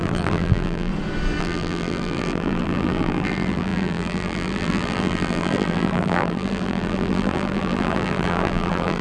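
Ford F-150 pickup's engine running steadily as the truck crawls up a rocky off-road trail.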